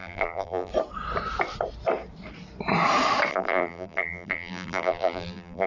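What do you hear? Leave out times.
Steel parts of an Archdale milling machine's spindle and bevel gear clinking and knocking together as they are fitted by hand.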